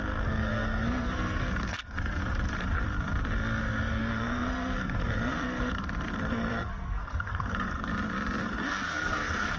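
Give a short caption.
Kawasaki KDX 220 two-stroke single-cylinder dirt bike engine being ridden hard, revving up and down with the throttle. The pitch keeps rising and falling.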